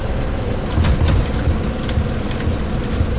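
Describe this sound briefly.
Stainless steel pots, lids, a noodle strainer and a bowl clinking and knocking now and then, in small clusters, as a bowl of ramen is put together, over a steady low mechanical hum with a held tone.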